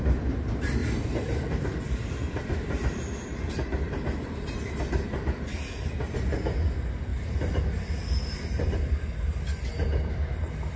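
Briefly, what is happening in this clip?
Container wagons of an intermodal freight train rolling past: a steady rumble and rattle of steel wheels on the rails, with short high-pitched wheel squeals a few times.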